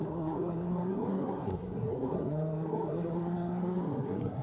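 Volkswagen Golf R Mk7's turbocharged 2.0-litre four-cylinder engine accelerating hard, heard from inside the cabin. The revs climb, fall sharply at a manual upshift just under two seconds in, then climb again until they drop once more near the end.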